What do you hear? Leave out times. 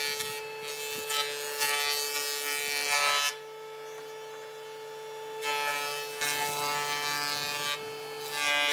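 Industrial jointer starting up, its cutterhead spinning up to a steady whine.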